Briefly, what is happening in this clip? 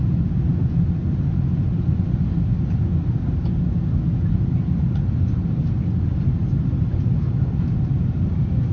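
Steady low rumble of airflow and engines inside the cabin of a Boeing 777-300 airliner during its descent to landing, with a few faint ticks.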